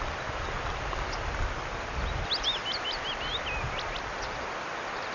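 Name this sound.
songbird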